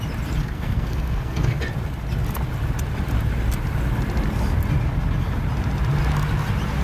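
Car engine running and tyres rumbling over a rough dirt track, heard from inside the cabin, with occasional light knocks; it cuts off suddenly near the end.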